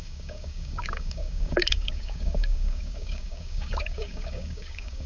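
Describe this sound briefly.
Muffled underwater sound of lake water around a submerged camera: a steady low rumble with gurgling and a few sharp clicks.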